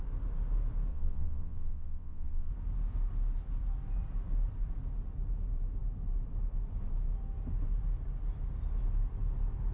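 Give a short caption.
A car being driven: a steady low rumble of engine and road noise.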